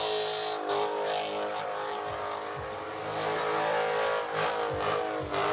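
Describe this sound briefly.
Dodge Challenger engine held at high revs during a burnout, its rear tyres spinning.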